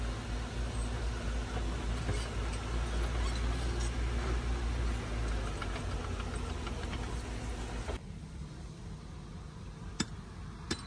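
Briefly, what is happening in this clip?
Heavy diesel engine of earthmoving machinery running steadily with a deep rumble.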